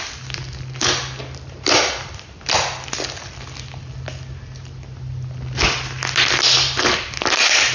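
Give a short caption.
Hands squeezing, pressing and stretching glittery slime with foam beads: irregular wet squelches, crackles and sharp pops, sometimes several in quick succession.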